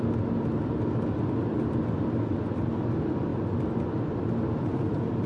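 Steady low rumble of road and engine noise from a car driving along, heard from inside the car.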